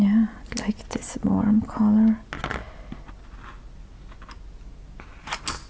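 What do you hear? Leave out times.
Wooden colored pencils being handled and set down.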